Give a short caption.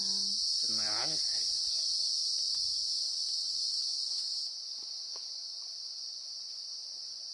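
Rainforest insect chorus.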